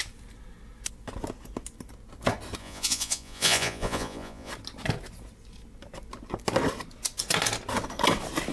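A cardboard box being handled and opened by hand: irregular scrapes, taps and sharp clicks of the card, with a few louder snaps among them.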